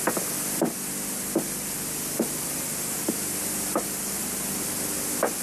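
Footsteps of a man pacing slowly: about eight short, sharp steps at uneven intervals, over a faint steady hum of old film sound.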